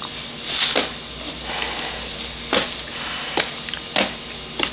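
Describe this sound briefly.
Spoon-feeding a baby from a glass baby-food jar.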